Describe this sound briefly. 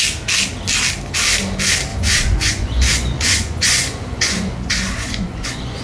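Shaving brush being scrubbed over the face to work up shaving-soap lather.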